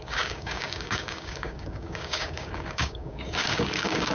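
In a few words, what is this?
plastic bag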